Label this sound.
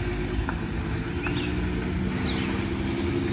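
bird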